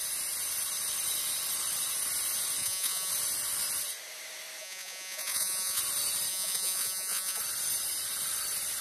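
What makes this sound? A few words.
angle grinder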